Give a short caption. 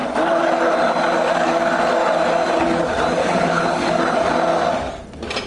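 Handheld stick blender running steadily while submerged in soap batter, mixing lye water into melted oils.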